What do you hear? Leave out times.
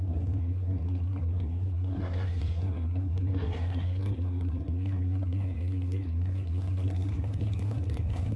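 Dragster's engine idling steadily and loud, heard from a camera mounted on the car.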